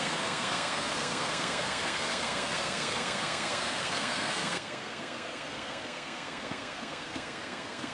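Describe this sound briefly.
Steady rushing noise of water, such as rain or a stream, that changes level abruptly several times.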